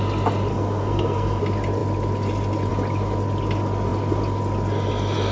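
Aquarium air pump humming steadily under the constant bubbling and trickle of water from air-driven sponge filters.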